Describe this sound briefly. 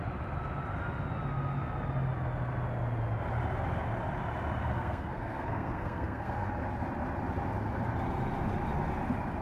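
Diesel engines of semi-trucks running as a tractor-trailer pulls past, its engine pitch rising and falling several times as it moves off.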